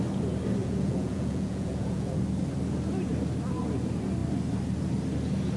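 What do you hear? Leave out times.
A steady low drone with faint, indistinct voices murmuring in the background.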